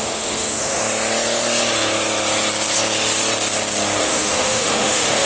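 Diesel engine of a green John Deere pulling tractor running flat out under load as it drags the weight-transfer sled, a steady heavy drone that eases slightly in pitch about two seconds in.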